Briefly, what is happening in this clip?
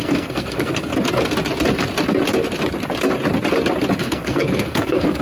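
Rain falling on a parked Mercedes car, heard from inside the cabin: a dense, uneven patter of drops.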